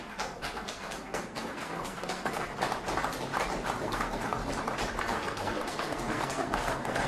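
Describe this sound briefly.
A small audience applauding.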